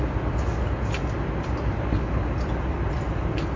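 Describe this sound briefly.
A person chewing a chicken nugget: scattered small wet mouth clicks over a steady low hum.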